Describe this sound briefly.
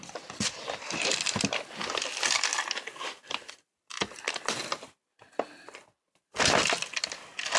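Handling noise.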